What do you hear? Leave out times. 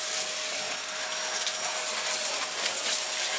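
Contempo G020-18 bagless cyclonic canister vacuum running on max: a steady motor whine with the clatter of small debris pieces being sucked up through the nozzle and hose.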